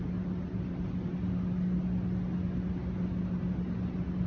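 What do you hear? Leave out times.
A steady low mechanical hum holding one pitch.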